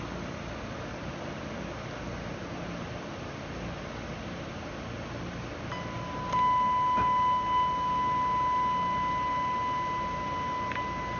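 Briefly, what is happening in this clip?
A steady, high-pitched audio test tone modulating a radio transmitter, shown as an envelope on a Heathkit SB-610 monitor scope.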